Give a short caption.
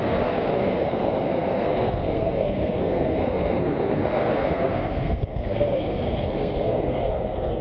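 Wind rushing over an action camera's microphone in flight on a tandem paraglider.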